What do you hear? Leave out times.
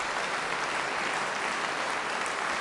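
Audience applauding steadily.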